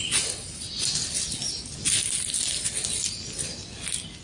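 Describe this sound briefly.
Small birds chirping and singing in woodland, with footsteps crackling and rustling through dry leaves and twigs.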